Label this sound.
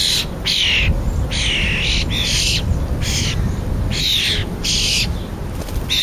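starling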